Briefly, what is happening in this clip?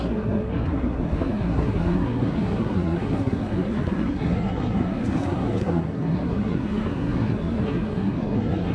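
Wind buffeting the camera's microphone on an exposed rooftop.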